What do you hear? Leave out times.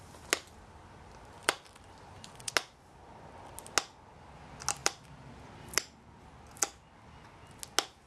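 Pressure flaking a Texas tab chert blade edge with a copper-tipped pressure flaker.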